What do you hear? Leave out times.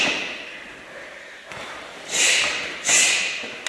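Sharp slapping impacts of karate strikes and of bodies thrown onto gym mats. They come in three quick bursts of three hits each, ringing in the hall.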